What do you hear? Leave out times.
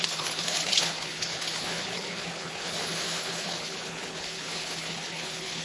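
Diesel machinery engine running steadily under load, with a held low hum and scattered sharp clicks and cracks over it. It starts after a brief silence.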